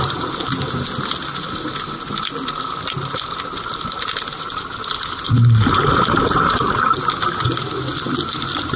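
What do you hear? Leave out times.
Scuba diver's exhaled bubbles heard underwater.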